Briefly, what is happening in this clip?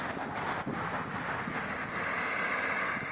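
Steady road-traffic noise from a multi-lane city avenue, a dense, even rush with wind buffeting the microphone.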